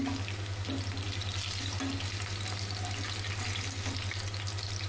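Fish pieces shallow-frying in hot oil in a frying pan, a steady crackling sizzle. A few clicks of a metal spatula against the pan come through as pieces are lifted out, over a steady low hum.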